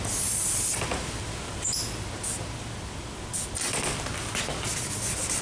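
Charcoal stick scratching across paper in a short stroke about a second in, with fainter scratchy strokes later. There is a brief high squeak about two seconds in and a few soft knocks around four seconds.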